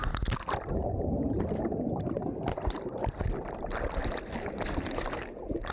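Splash as the camera plunges into river water about half a second in, then muffled underwater bubbling and gurgling around the submerged microphone.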